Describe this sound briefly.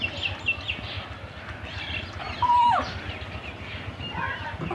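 Animal calls: a string of short, high calls, several sliding down in pitch, with quick chirps between them.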